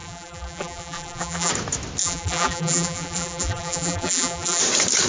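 Dried leaves crackling and rustling as they are handled and pressed onto a glued cardboard frame, with scattered light taps. Sharp clicks come about one and a half seconds in and again about four seconds in, and the crackling is busiest near the end.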